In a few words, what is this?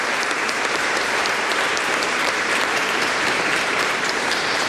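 applause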